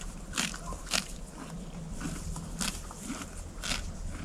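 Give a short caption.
Icelandic horse grazing close by, tearing off short grass with its teeth.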